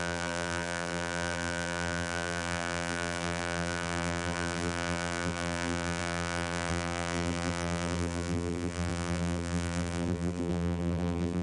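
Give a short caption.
Tow boat's motor running steadily at speed, with wind on the microphone and the rush of water.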